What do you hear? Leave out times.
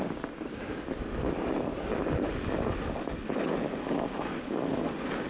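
A vintage mountain bike's 26 x 2.2 in. tyres rolling and crunching over snow, with the bike rattling over the bumps and wind rumbling on the microphone.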